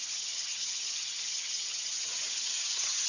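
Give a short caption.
Prime strip loin steak searing in a hot cast-iron skillet with garlic cloves and thyme, fat and juices sizzling steadily, with a few faint clicks.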